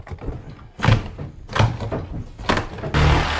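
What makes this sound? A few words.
power tool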